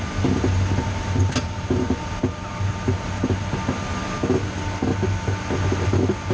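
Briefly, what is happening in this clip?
Steady low rumble of a small vehicle rolling over pavement, with a faint steady whine on top.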